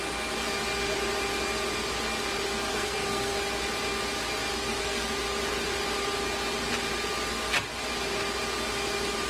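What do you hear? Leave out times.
CNC router spindle running with a steady high whine over a rushing noise while the machine works at its automatic tool-change rack.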